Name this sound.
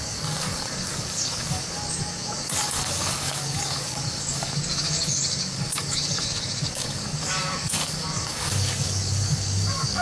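rooster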